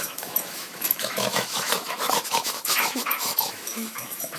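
Airedale terrier making short, irregular vocal sounds while roughhousing with a person's hands, among steady scuffling and rustling of fur.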